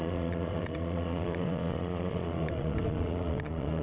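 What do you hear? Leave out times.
Snowmobile engine running hard.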